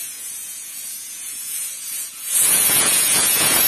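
Aluminium stovetop pressure cooker on a wood fire: a faint hiss of steam, then about two and a half seconds in the weight valve blows and vents steam in a sudden loud, rough hiss that carries on. This is the cooker's whistle, the sign that it has come up to pressure.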